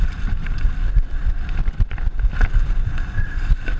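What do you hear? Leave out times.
Mountain bike riding fast over a bumpy dirt trail: wind buffeting the camera microphone and tyre rumble, with frequent sharp clicks and rattles from the bike jolting over bumps.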